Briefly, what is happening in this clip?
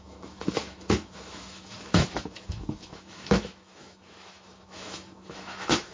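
Cardboard shipping box being opened by hand: packing tape slit and stiff cardboard flaps pulled open and folded back, with several sharp cracks of the cardboard.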